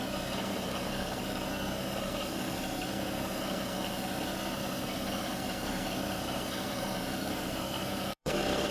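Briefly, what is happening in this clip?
1993 Craftsman 5 HP, 240 V air compressor running steadily, its electric motor driving the oil-lubricated piston pump under sustained load to keep the tank charged while air is drawn off.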